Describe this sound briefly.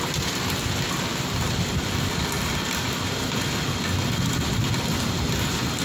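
Steady rain falling.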